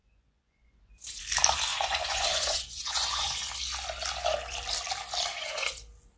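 A stream of water pouring and splashing into a glass bowl of raw white rice, filling it so the rice can soak before cooking. It starts about half a second in, breaks briefly near the middle and stops about a second before the end.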